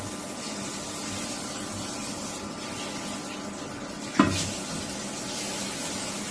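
A metal frying pan of oil on an electric hob gives a single sharp clank with a brief ring as it is handled, about two-thirds of the way through. Near the end a breaded potato piece goes into the oil with a soft sizzle, over a steady low hum.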